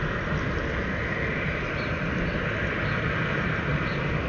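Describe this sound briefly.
Boeing 737-800's CFM56 turbofan engines running as the airliner rolls along the runway after landing: a steady jet hiss with a low rumble beneath.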